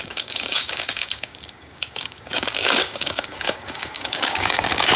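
Foil wrapper of a trading-card pack crinkling in gloved hands and being torn open, in crackly bursts that grow loudest near the end.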